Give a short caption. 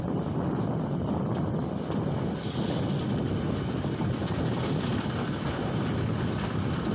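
Diesel-hauled commuter train on the move, a steady rumble of engine and running gear.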